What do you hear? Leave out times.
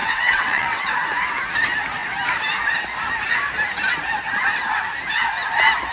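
A large flock of migrating geese calling overhead: a steady, faint chorus of many overlapping honks that never breaks.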